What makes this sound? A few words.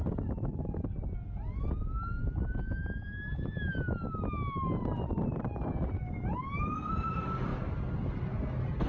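siren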